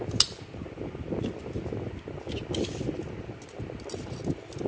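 A metal clamp and a steel tape measure being handled: one sharp metallic click about half a second in, then lighter clicks and knocks of the metal parts over rustling handling noise.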